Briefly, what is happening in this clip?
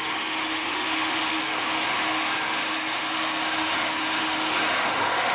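Homemade jet engine made from a car turbocharger, with a cocktail-shaker combustion chamber, starting and running.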